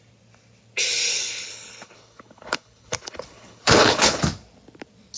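A hissing whoosh starts about a second in and fades away. A few sharp clicks follow, then a short, loud clattering crash about four seconds in.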